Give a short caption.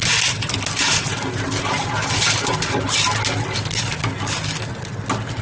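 A steel spoon stirring water in a steel kadhai, clinking and scraping irregularly against the pan over a low steady hum.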